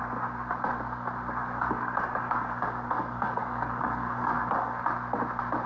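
Footsteps of several people walking slowly: irregular soft taps, two or three a second, over the steady low hum of an old recording.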